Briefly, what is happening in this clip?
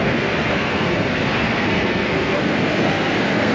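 Surf breaking and washing up a sandy beach, mixed with strong wind buffeting the microphone: a steady, loud rushing noise.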